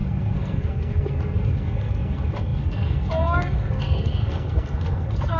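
Hoofbeats of a ridden horse on sand arena footing, over a steady low rumble, with a brief voice-like call a little past halfway.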